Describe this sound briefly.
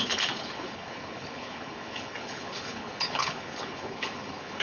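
Cleaver chopping grilled pork on a wooden chopping board.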